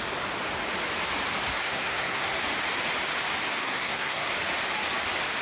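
River water rushing over a low concrete dam spillway and through rocky shallows: a loud, steady rush.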